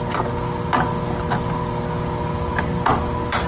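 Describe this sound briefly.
Snap-ring pliers working a steel C-clip onto the hub of a Ridley Type II CVT drive clutch: a dozen or so irregular sharp clicks of metal on metal, a few of them louder, as the clip is spread and seated in its groove.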